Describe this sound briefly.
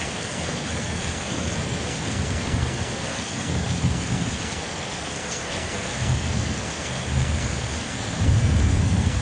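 Steady rain falling, with low thunder rumbling in several times.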